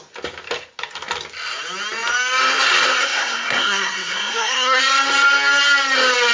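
A few light clicks, then the Nerf Ultra 2's stock flywheel motors spin up with a rising whine about one and a half seconds in, dip briefly and pick up again, then begin to wind down near the end. The motors are wired backwards, so the flywheels are spinning the wrong way.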